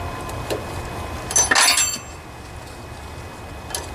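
Steel hand tools clinking: a few single clicks and one short, loud clatter with a ringing edge about a second in, as a socket driver is handled and fitted onto the rocker-arm adjusting nut of a Briggs and Stratton OHV engine.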